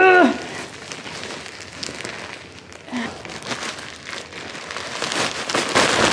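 Plastic packaging crinkling and rustling as clothes are pulled out of a parcel, thickening into a denser, louder rustle over the last second or so.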